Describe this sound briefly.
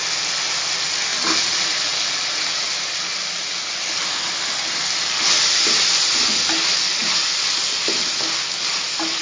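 Shallots, garlic and tomatoes sizzling in hot oil in a steel kadai, with a spatula scraping and stirring against the pan.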